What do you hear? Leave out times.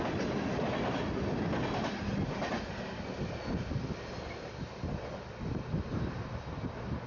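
Freight cars of a BNSF coal train rolling past at speed: a dense rumble and clatter with repeated clicks of wheels over rail joints.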